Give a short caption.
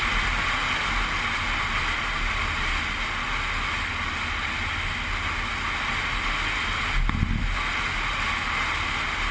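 Suzuki 4WD driving at speed along hard beach sand: a steady rush of wind and road noise over a low engine drone, with wind buffeting the microphone.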